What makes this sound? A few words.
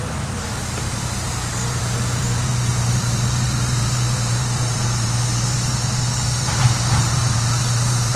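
dog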